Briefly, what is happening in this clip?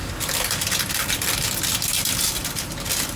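Plastic food packaging crinkling and rustling as it is handled, in short irregular crackles, over a low steady hum.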